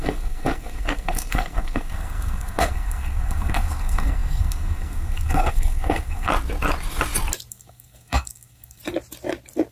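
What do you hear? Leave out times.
Close-up chewing and biting of chalk: crisp crunches mixed with wetter chewing as pieces of paste-coated chalk are bitten off and ground between the teeth, over a low hum.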